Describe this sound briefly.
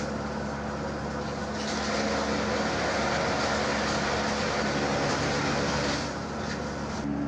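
Electric-motor-driven forage chopper running with a steady hum, its blades chopping grass stalks in three louder, rougher stretches as bundles are fed in, and running lighter in between.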